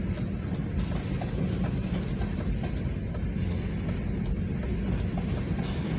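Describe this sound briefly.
Freight train tank cars rolling past at about 39 mph: a steady rumble of steel wheels on the rails, with scattered sharp clicks.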